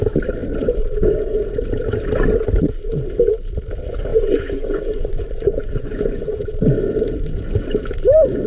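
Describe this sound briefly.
Muffled underwater sound with gurgling and bubbling, as picked up by a submerged camera while spearfishing.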